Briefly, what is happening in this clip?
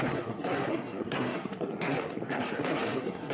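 A dense, continuous barrage of New Year fireworks and firecrackers going off, many bangs and crackles overlapping with hardly a break.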